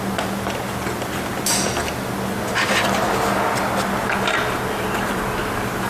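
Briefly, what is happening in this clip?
A few faint, scattered clicks and taps of hands handling screws and the plastic fog light housing while starting the screws by hand, over a faint steady hum.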